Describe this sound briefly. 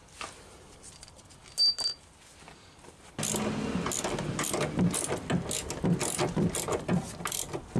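Hand ratchet wrench clicking rapidly, stroke after stroke, as it works the rear shock absorber's upper mounting bolt.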